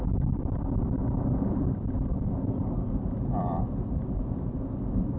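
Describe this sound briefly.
Steady low rumble of a vehicle's tyres and engine heard from inside the cab while driving along a paved road.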